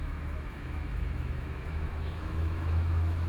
員山鄉永和村, Yilan County - Small village
Birds singing, Traffic Sound, Small village, At the roadside
Sony PCM D50+ Soundman OKM II
Yuanshan Township, Yilan County, Taiwan, 22 July 2014, 12:22